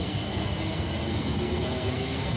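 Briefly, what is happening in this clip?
South Western Railway electric multiple unit pulling out of the station, its traction motors whining and rising in pitch as it gathers speed, over the rumble of the wheels on the track.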